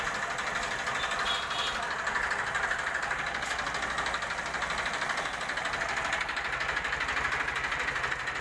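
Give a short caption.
Massey Ferguson 5245 DI tractor's three-cylinder diesel engine idling.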